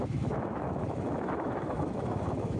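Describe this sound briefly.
Wind buffeting the microphone: a loud, low, fluttering rumble that swells and eases in gusts.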